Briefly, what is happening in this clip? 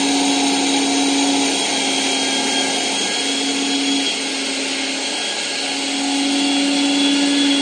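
Electric mixer grinder (mixie) running steadily on its small jar, grinding soaked raw rice into flour.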